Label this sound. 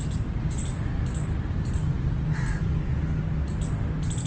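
squirrel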